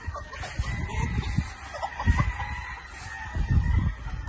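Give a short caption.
A flock of gamecocks and hens clucking, with roosters crowing. Several low rumbles.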